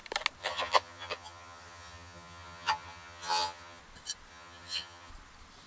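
Wooden spatula scraping and tapping against a frying pan in quick clicks as fried rice is stirred and scooped out, thinning to a few scattered knocks. About two and a half and three seconds in come two clinks with a brief ring.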